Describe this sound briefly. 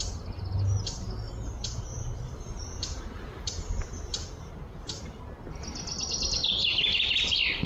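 Birds chirping outdoors.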